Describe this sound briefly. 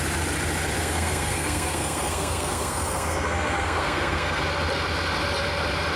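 Large log band sawmill running loud and steady.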